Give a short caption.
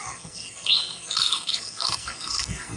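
Dog crunching and chewing a crisp snack taken from a person's hand, in short crackly bites.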